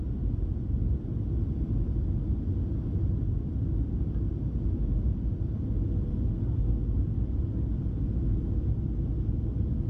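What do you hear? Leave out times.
Cabin noise inside a Boeing 737-700 during its descent to land: a steady low rumble of its CFM56-7B turbofan engines and airflow, with a faint steady tone.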